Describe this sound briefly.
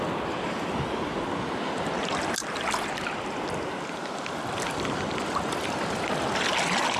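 Gentle surf washing and sloshing right at a camera held just above the water's surface, with wind on the microphone.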